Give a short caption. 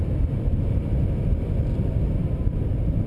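Steady low rumble of a vehicle rolling over the road, picked up by a camera mounted on it, with a few short rattles and knocks.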